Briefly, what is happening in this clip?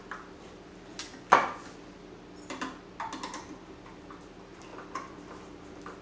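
Hand screwdriver turning small Phillips screws into a cup turner's leg bracket: irregular light clicks and ticks.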